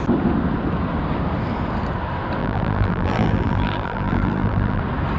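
Steady low rumble of traffic crossing the bridge overhead, with wind on the microphone.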